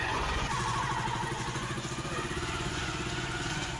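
Motorcycle engine pulling away, its exhaust beat loud at first and fading steadily as the bike rides off.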